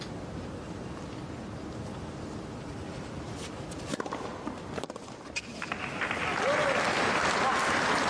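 Tennis stadium crowd hushed during a point, with a few sharp racket-on-ball strikes about four seconds in. Then crowd applause swells and holds after the point is won.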